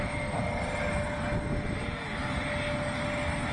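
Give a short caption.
Several USAF Thunderbirds F-16 jet engines running on the ramp during start-up.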